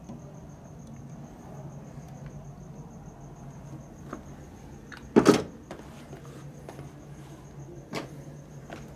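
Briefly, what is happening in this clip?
Small metal parts and hand tools clinking as a motorcycle brake caliper is taken apart by hand: irregular light clicks and a few sharper clinks.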